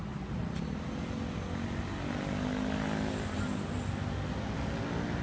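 A motor vehicle's engine running close by, its faint pitch dipping and rising and a little louder in the second half, over a steady low rumble.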